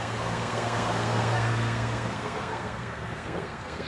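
A low, steady machine hum with a clear low pitch. It swells about half a second in and eases off after about two and a half seconds.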